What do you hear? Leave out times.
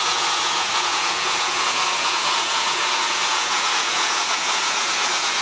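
Corded electric drill running steadily at full speed while it bores into a masonry wall, a constant motor whine over a grinding hiss.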